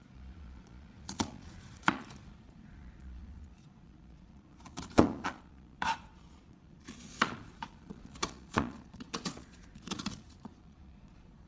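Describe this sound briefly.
Kitchen knife chopping red onions into large chunks on a plastic cutting board.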